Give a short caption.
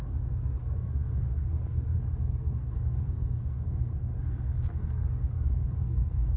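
Steady low rumble.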